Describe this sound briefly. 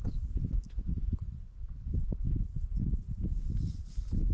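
Wind buffeting the microphone in uneven low rumbles.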